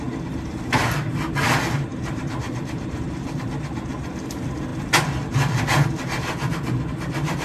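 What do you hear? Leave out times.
Motor-driven cart of a double inverted pendulum making balancing corrections on its linear rail.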